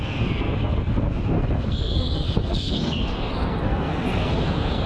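Indoor go-kart heard from on board while racing through the corners: a steady rumble and rush of noise, with a high hiss that swells and fades.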